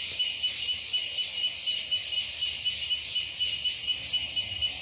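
Insect chirping in a steady rhythm: a high, pulsing tone repeating about three times a second.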